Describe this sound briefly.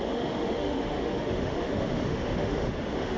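Steady rushing of a river in flood, fast muddy water pouring over its banks, with wind buffeting the microphone.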